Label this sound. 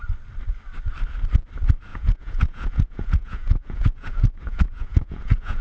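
footsteps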